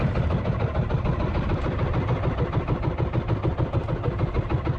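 Small outrigger fishing boat's engine running steadily at trolling speed, a rapid even chugging that holds the same pace throughout.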